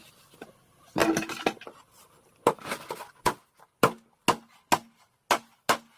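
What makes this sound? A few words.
knocking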